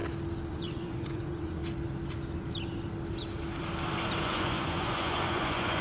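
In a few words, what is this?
sliding gate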